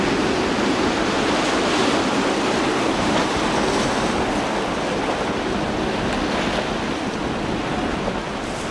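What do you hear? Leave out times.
Outboard-powered center-console boats running at speed through choppy water: the engines drone under a steady rush of wake and spray, with wind buffeting the microphone.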